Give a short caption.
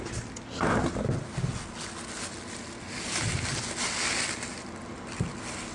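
Cardboard packaging and plastic wrap being handled as a subwoofer is unpacked: irregular rustling and crinkling with scattered sharp knocks.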